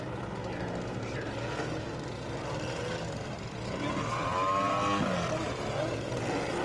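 Engine of a giant-scale 3DHS Extra 330LT aerobatic model airplane running steadily in flight. About four and a half seconds in it gets louder and the pitch swells and falls away as the throttle changes or the plane passes close.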